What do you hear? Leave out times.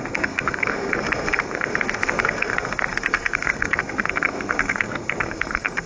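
Mountain bike descending a dirt forest trail: a constant rattle and clatter from the bike and the mounted camera over bumps and roots, many quick knocks, with tyre noise on the dirt underneath.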